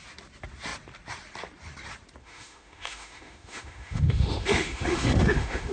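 A person moving about: light footsteps and scuffs, which get much louder and busier about three and a half seconds in.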